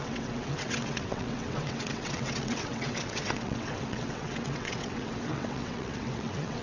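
A plastic instant-noodle seasoning sachet crinkling and tearing in the hands, in several short spells of crackling, over the steady hiss of rain.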